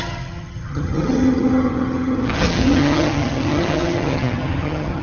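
Sports car engine revving. The pitch climbs about a second in and holds high, dips with a sharp burst of noise about two and a half seconds in, then rises and falls in several quick blips before settling into a steady high rev.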